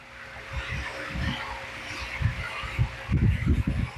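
Motorboat underway on a river: a steady engine hum under a rush of wind and water, with wind buffeting the microphone in heavy low thumps that grow stronger in the second half.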